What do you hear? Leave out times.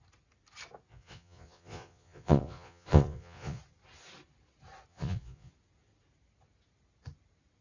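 A paperback book being handled on a desk: pages flipping and rustling, with soft knocks of the book against the desktop.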